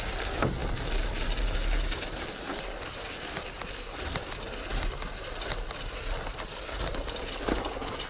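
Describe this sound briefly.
Mountain bike riding over a snow-covered trail: the tyres crunch and crackle on snow and ice while the bike rattles over bumps.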